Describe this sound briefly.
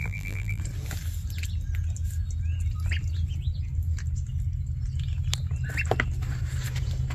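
Week-old ducklings and goslings peeping.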